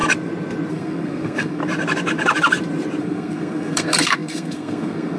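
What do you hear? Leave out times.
A hand file scraping along a wooden hammer handle in short strokes, in groups with pauses between, over a steady background hum.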